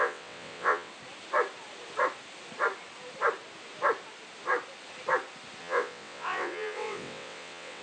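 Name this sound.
dog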